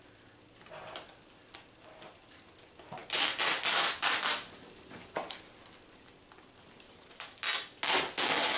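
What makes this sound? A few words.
packaging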